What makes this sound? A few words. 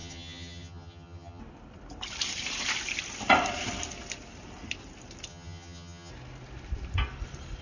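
hose spray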